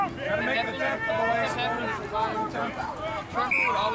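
Several voices calling out at once across a rugby pitch, players and onlookers shouting over each other with no clear words. A brief high-pitched note stands out near the end.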